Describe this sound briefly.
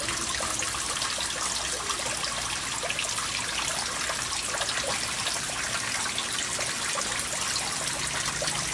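Steady trickle of water splashing into a garden fish pond.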